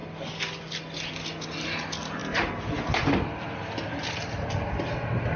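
A metal baking tray holding a silicone bread tin is handled and slid into a hot-air oven: a run of clicks, knocks and metal rattles.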